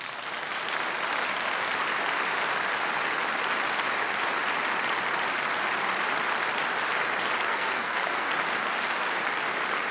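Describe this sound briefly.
Audience applauding steadily.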